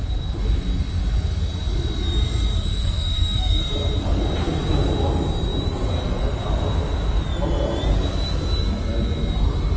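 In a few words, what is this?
RC helicopter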